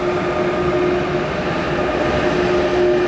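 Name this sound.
electric train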